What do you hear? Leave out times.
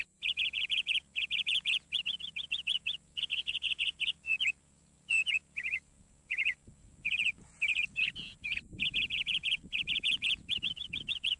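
Birds chirping in quick, near-continuous runs of rapid high chirps.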